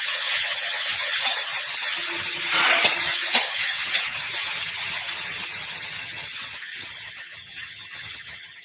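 Ground garlic and white pepper paste sizzling in hot oil in a wok as it is sautéed; the sizzle fades gradually toward the end.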